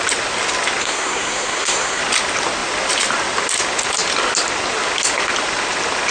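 Fingers picking and peeling open a small sticky sweet wrapper: faint, irregular crinkles and sharp little crackles, some in quick clusters.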